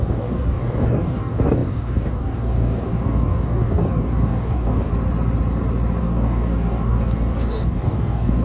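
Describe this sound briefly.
A passenger boat's engine running steadily, a constant low hum under the open-air noise of the trip.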